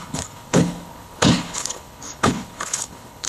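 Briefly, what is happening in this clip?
Steel adze head biting into a red pine log as it is hewn square.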